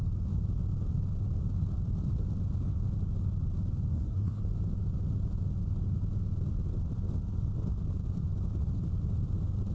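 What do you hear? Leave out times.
Steady low rumble of a motorcycle at cruising speed with wind and road noise, heard from the rider's seat: a 2017 Harley-Davidson Road King's Milwaukee-Eight 107 V-twin.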